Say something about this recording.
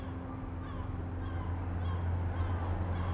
Soundscapes > Urban
MS Seagulls City
A Mid-Side (M/S) recording from the city of Chalkis in Greece, featuring seagulls and some traffic noise. Microphones used: Sennheiser MKH-416-P48 (Side) Behringer B-2 PRO (Mid)